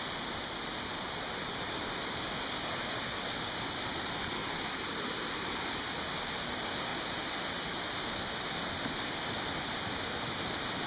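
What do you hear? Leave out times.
Whitewater rapids rushing down a concrete-lined artificial whitewater channel: a steady, unbroken noise of churning water.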